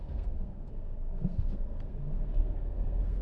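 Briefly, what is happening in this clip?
Mercedes-Benz GLC 300 SUV pulling away and accelerating, heard from inside the cabin.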